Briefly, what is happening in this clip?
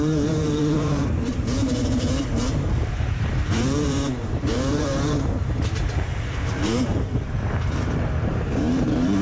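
Dirt bike engine revving up and dropping back again and again while riding a trail, with wind noise over the microphone.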